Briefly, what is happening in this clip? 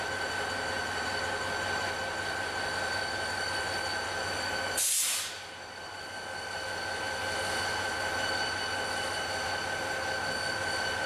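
Illinois Central diesel-electric locomotive's engine running at a steady low throttle with a high whine.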